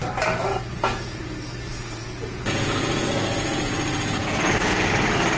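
Two short knocks, then a kitchen spray tap running a stream of water onto boiled soybean sprouts in a plastic basin: a steady rush of water that starts about two and a half seconds in and grows louder near the end. A low, steady hum runs underneath.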